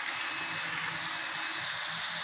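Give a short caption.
Food sizzling in hot oil in a pan, a steady hiss, while it is stirred.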